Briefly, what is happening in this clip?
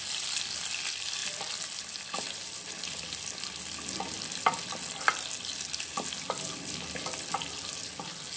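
Cumin seeds and chopped garlic frying in hot ghee in a clay pot.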